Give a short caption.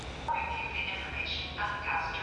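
A safety announcement playing over a ferry's public-address loudspeakers, a voice talking steadily, over the ferry's steady low engine hum.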